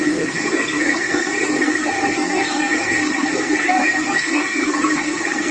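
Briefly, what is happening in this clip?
Heavy rain falling into shallow standing water on pavement: a steady, dense splashing hiss made of countless small drop impacts.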